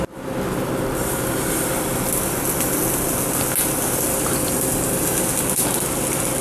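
Pancake batter sizzling in a hot, butter-coated cast iron pan as it is poured in; the high hiss grows about half a second in, with a couple of sharp pops.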